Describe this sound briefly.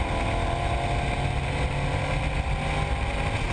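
Ferrari 288 GTO's twin-turbo V8 at full throttle, its pitch climbing in repeated sweeps through the gears, under heavy wind rush on a wing-mounted camera.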